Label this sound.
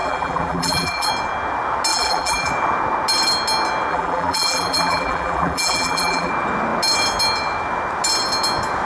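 crossing bell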